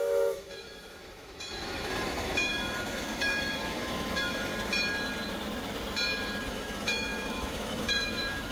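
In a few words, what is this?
steam locomotive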